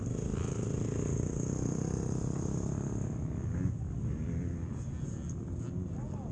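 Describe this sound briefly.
Yamaha motocross bike's engine running steadily at low revs as the bike rolls slowly along.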